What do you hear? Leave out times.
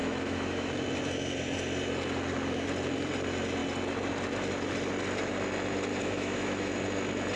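Multirotor drone's motors and propellers running steadily close to the microphone: a hum of several close pitches that drift up and down slightly as it flies.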